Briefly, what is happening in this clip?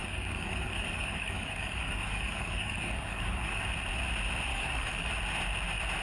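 Wind rushing over the microphone of a camera mounted on a moving motorcycle, with the motorcycle's engine and road noise underneath.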